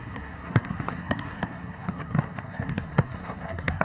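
Footballs being kicked: a string of sharp thuds at irregular intervals, the loudest a little past three seconds in.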